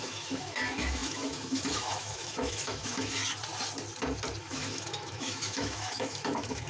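Wooden spatula stirring paneer cubes into thick masala gravy in a kadai: soft wet squelching, with irregular knocks of the spatula against the pan.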